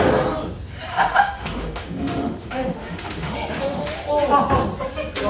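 Several young men's voices talking and exclaiming over one another in a room, with a few brief knocks among them.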